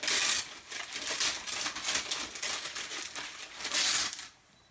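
Gift wrapping paper being torn and crinkled as a large present is unwrapped by hand: two long rips, one near the start and one about four seconds in, with rustling and small tears between. It stops about four and a half seconds in.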